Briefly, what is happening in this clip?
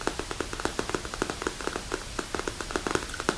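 Long polished natural fingernails tapping on a black leather manicure arm-rest cushion.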